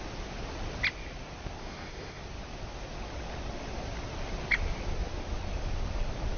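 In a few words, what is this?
woodpecker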